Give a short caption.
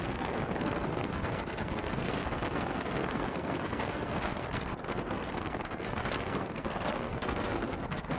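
Passenger train running steadily, heard from on board: an even rush of wheel and track noise with wind buffeting the microphone.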